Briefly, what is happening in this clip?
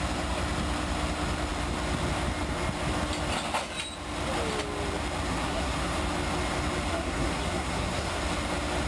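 Amtrak GE Genesis P42 diesel-electric locomotive idling close by: a loud, steady engine noise.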